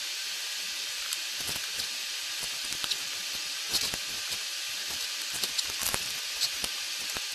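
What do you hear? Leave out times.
Plastic Lego bricks clicking and tapping as they are picked up from a table and snapped onto a small model: irregular sharp clicks, a few of them louder, over a steady background hiss.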